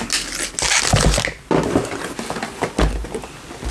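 Rummaging in a cardboard box of packaged products: packaging rustling and crinkling, with a few short, irregular knocks and clicks as items are handled.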